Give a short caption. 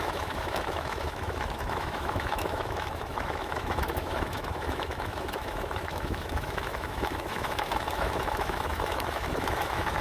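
Steady car cabin noise while driving slowly: engine running and tyres rolling over a gravel road, a low rumble with many small crackles of gravel.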